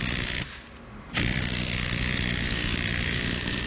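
A power tool running in two long bursts, with a short break about a second in, while a U-joint bearing cup is pressed out of a driveshaft yoke.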